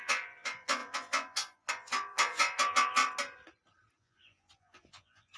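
A metal bell rung rapidly, about four strikes a second, in two runs of about two seconds each with a short break between; it stops about three and a half seconds in, leaving only faint clicks.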